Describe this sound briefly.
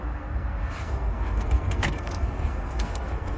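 Steady low outdoor rumble with a few sharp knocks and clicks from handling.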